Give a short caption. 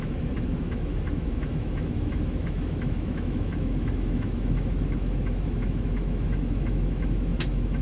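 Freightliner Cascadia semi tractor's diesel engine running steadily at low speed with a low rumble, heard from inside the cab as the bobtail tractor creeps forward.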